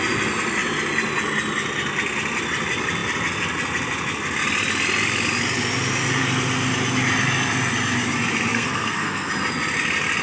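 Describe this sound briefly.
Motor grader's diesel engine running under way, with a high turbo whistle above the engine note.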